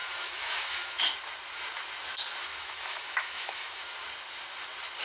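Steady faint hiss broken by four short clicks or taps, the loudest about half a second in.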